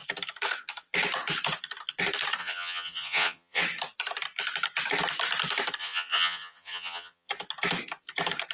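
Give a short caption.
Typing on a computer keyboard.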